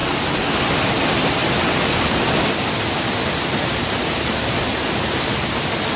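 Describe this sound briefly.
Kaminari-daki waterfall's roar, heard close up from behind the falling curtain of water: loud, steady rushing of water crashing onto rock. The loudness jumps up or down abruptly a few times.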